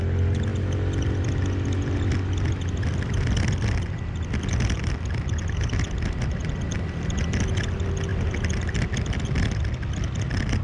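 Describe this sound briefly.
Motorbike engine running while riding: a steady low drone mixed with rushing wind and road noise.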